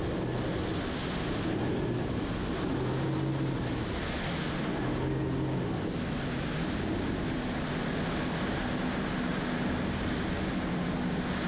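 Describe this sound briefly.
200 hp Mercury outboard running with the boat under way, with wind and water rushing past.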